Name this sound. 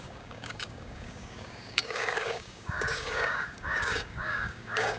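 crow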